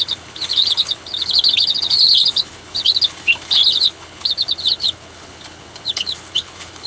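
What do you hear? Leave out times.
A brood of baby chicks peeping.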